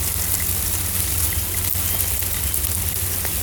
Saint-Laurent-du-Pont, France - Ants
A big anthill in the forest. Happy ants are working.
March 2017